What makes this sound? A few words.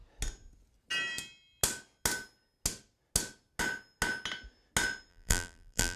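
hammer on anvil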